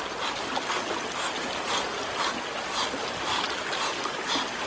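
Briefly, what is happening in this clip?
Shallow river running over rocks and boulders: a steady rushing wash of water, with frequent small splashes close by.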